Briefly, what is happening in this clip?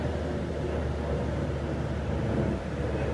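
Boat travel lift's engine running steadily as the hoist drives along, carrying a boat in its slings.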